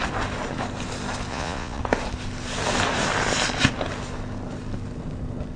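A wet, soapy sponge squeezed by hand: squelching and crackling foam that swells and eases, with a sharp click about two seconds in and another near four.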